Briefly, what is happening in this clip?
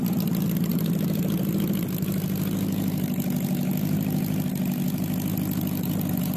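Custom motorcycle engine idling steadily, with a rapid, even pulse and a deep, level tone.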